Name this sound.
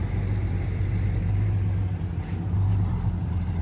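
truck engine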